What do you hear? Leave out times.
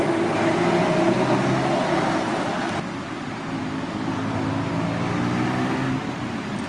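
Road traffic noise from cars driving past, with engine hum.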